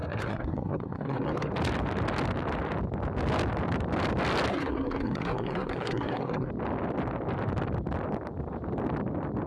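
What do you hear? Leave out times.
Strong wind buffeting the microphone, loud and gusting.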